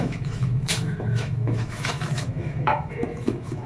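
Small objects being handled: a few sharp clicks and knocks, one about a second in, another near three seconds and a couple together near the end, over faint room noise.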